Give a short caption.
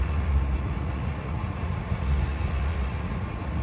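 Paint spray booth's ventilation fans running: a steady low rumble with rushing airflow noise, heard through the booth's glass door.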